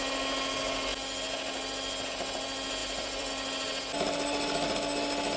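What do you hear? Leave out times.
Sayona electric hand mixer running steadily, its beaters whipping whipped-cream powder into cold milk.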